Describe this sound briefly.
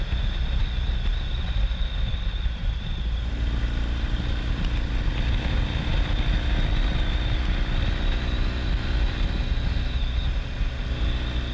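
1970 Norton Commando's 750 cc parallel-twin engine running under way, its note easing off and picking up again several times with the throttle, over a heavy wind rush on the microphone.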